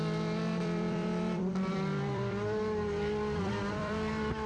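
Off-road vehicle engines running at high revs, held steady, with one engine note falling in pitch about halfway through and climbing again near the end.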